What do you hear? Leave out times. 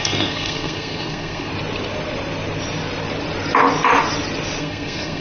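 Cookware clatter as cooked whole masoor dal goes into a kadhai of fried masala and is stirred in with a silicone spatula: scattered light clinks and scraping.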